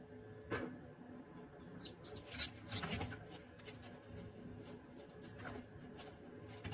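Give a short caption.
Ducklings peeping.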